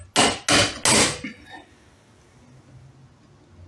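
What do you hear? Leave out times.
Hammer blows on a hand impact driver, metal on metal, in three quick bursts of about four or five strikes each, some ringing on briefly. They are breaking loose the tight long screws at the back of a Bosch starter motor.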